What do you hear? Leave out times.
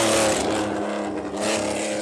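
Hill-climb rally cars driven flat out one after another, engines revving high and dropping back at each gear change, so the pitch swoops up and down repeatedly. The sound jumps abruptly from one car to the next several times.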